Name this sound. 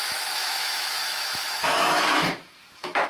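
cast saw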